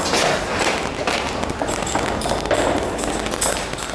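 Footsteps going down concrete stairs, an irregular series of light scuffs and taps.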